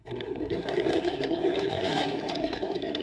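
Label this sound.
engine sound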